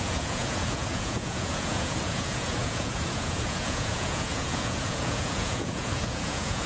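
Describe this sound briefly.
Steady, loud rush of a flood-swollen river pouring over a waterfall.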